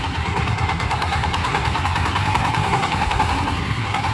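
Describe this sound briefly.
Single-cylinder diesel engine of a self-propelled mobile bandsaw vehicle running steadily, with a fast, even knocking beat.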